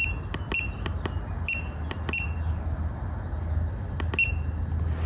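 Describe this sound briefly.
Handheld BossComm IFIX435 OBD2 scan tool beeping at each key press as its buttons are pushed to back out of the menus: about seven short, high beeps, each with a small button click.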